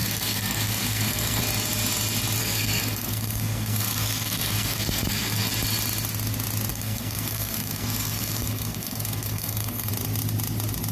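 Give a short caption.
MIG welding arc on steel plate, a continuous crackling hiss with fine spatter pops, over a steady low hum, during a vertical-position weld.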